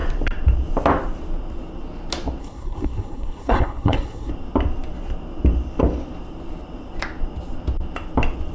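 Wooden rolling pin rolling and knocking on a hard countertop as stiff puri dough is rolled out: irregular sharp knocks, about one or two a second.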